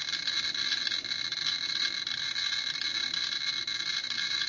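Geiger counter clicking so rapidly against a strong radioactive check source that the clicks run together into a dense crackle, with a steady high-pitched tone under it. The rate marks a high dose reading of around 40 microsieverts per hour.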